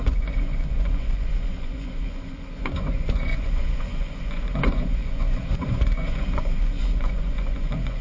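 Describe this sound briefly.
Sportfishing boat under way: a steady low rumble of engine and hull through the water, with scattered knocks on the deck.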